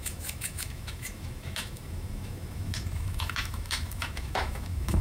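Scissors snipping and clicking at a candy wrapper: about a dozen faint, sharp clicks, spaced unevenly, as the blades struggle to cut through it.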